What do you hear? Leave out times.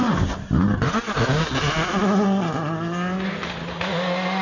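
Rally cars' turbocharged 1.6-litre four-cylinder engines revving hard through the gears, the pitch climbing and dropping back at each upshift.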